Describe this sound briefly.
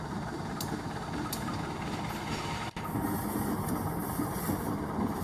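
CC203 diesel-electric locomotive hauling a passenger train, its engine running as it rolls slowly in toward a stop, growing steadily louder as it nears. Occasional light clicks from the wheels on the rails.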